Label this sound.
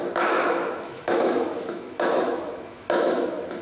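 music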